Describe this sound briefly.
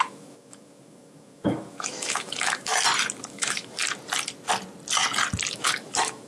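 Metal spoon stirring a thick mayonnaise salad of chopped crab sticks and boiled eggs in a glass bowl: irregular wet squelches and scrapes against the glass.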